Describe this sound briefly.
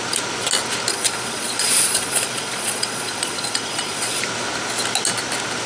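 Small hard clicks and taps of a hard drive's head arm and metal drive case being handled as the head is seated back over the platters: scattered single clicks.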